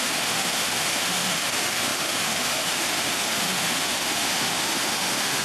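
Erawan waterfall cascading over a rock ledge and splashing into the pool below: a steady, unbroken rush of water.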